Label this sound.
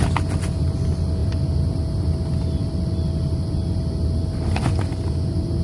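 dog paws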